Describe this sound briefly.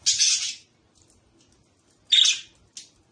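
Small pet parrots calling.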